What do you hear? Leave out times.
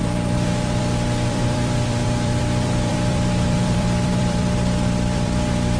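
Steady hiss with a low electrical hum: the noise of a blank sound track on an old tape transfer, with no sound recorded on it.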